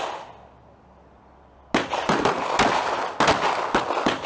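9mm pistol gunshots: one sharp shot at the start, then, about two seconds in, a quick string of several shots ringing into one another for about two and a half seconds.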